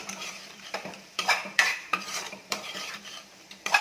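Spatula stirring and tossing scrambled egg and onion in a metal kadai, scraping and knocking against the pan in irregular strokes, over a light sizzle of frying.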